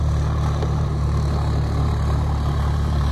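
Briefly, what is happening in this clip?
Cessna 172 light aircraft's piston engine and propeller running at taxi power.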